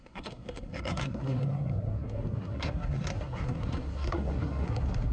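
Electric trolling motor on a small duck boat running with a steady low hum that comes in about half a second in, after a few light knocks.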